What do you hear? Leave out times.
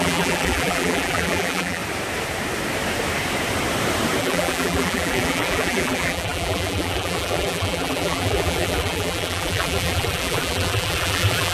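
Steady rush of a small forest stream cascading over rocks.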